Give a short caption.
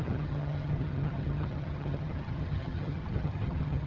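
Wind buffeting an exterior-mounted action camera's microphone over the low rumble of a Chevrolet Silverado pickup crawling along a gravel and dirt trail, with irregular small crunches and knocks from the tyres on stones.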